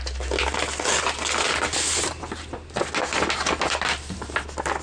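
Yellow paper envelope being opened and handled: a busy run of paper rustling and crinkling as a letter is pulled out and laid on the table.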